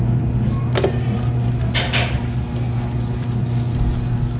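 Metal clicks from work at a scooter's rear gear case during a gear oil drain: one sharp click about a second in and two close together about two seconds in. A steady low hum runs underneath.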